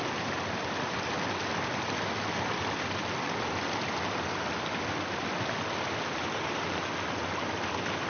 Mindo Forest Reserve, Équateur - Rio Mindo
the sounds of the river
Ecuador, 24 December 2014